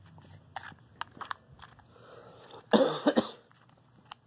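A short, loud cough about three seconds in, over light clicks and scrapes of metal flashlight parts being handled and threaded together.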